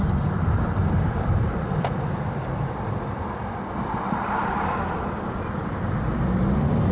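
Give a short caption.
Car driving along a road, heard from inside the cabin: steady engine and tyre noise.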